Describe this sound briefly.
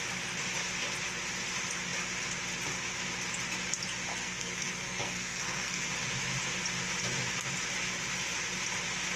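Saltwater aquarium water circulating: a steady rush of moving, bubbling water with a faint steady hum underneath.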